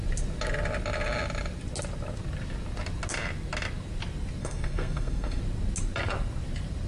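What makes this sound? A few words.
room tone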